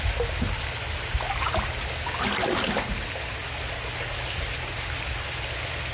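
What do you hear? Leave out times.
Steady trickle of running pond water.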